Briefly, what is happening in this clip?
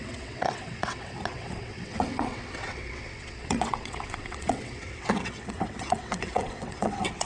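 Wooden spoon stirring caramel syrup in a saucepan, with irregular knocks and scrapes of spoon against pot, a few of them louder.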